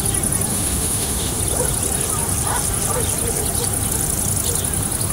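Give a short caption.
Insects chirring in a field.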